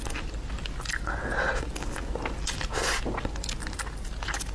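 Close-miked mouth sounds of eating spicy braised duck: chewing and sucking meat off the bone, with wet smacking clicks and a short slurp about one and a half seconds in.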